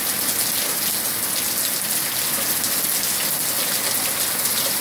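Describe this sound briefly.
Heavy rain falling steadily, a dense hiss with fine crackling drops, and streams of runoff splashing through broad leaves.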